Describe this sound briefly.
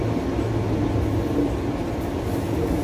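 Cabin noise aboard a TTC Bombardier Flexity Outlook low-floor streetcar on the move: a steady low rumble, with a few short, heavier low thumps.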